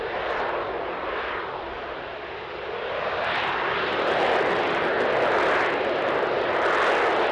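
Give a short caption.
AV-8B Harrier II's Rolls-Royce Pegasus vectored-thrust turbofan holding the jet in a hover.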